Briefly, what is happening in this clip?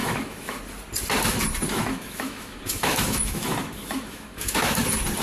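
Richpeace surgical mask production machine running.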